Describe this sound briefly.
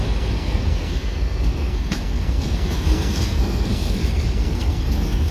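CSX freight train cars, gondolas and covered hoppers, rolling past close by: a steady heavy rumble with the clatter of steel wheels on the rails.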